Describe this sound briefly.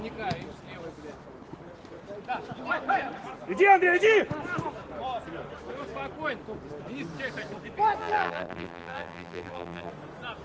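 Indistinct shouts and calls of men's voices.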